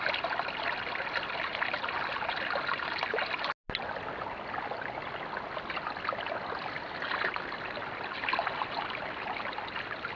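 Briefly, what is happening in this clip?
Water trickling and running steadily in a small stream, a constant rushing hiss with faint irregular crackles in it.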